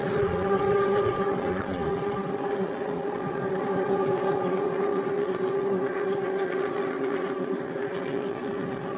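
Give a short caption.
Locomotive horn held in one long steady blast of several tones together, over the running rumble of a long passenger train.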